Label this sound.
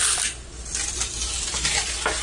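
paper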